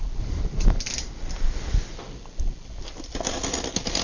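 Hands handling a taped cardboard shipping box: a knock about a second in, then scraping and rustling on the cardboard and packing tape, strongest near the end.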